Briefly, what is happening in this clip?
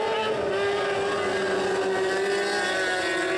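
Several small winged sprint cars racing on a dirt oval, their engines running together at high revs. The pitch rises and falls as the cars go down the straights and lift for the turns.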